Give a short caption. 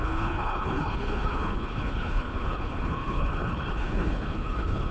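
Ultraviolette F77 electric motorcycle accelerating hard from a standstill in combat mode.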